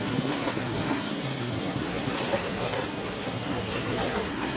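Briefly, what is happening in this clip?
Class 56 diesel-electric locomotive passing at close range.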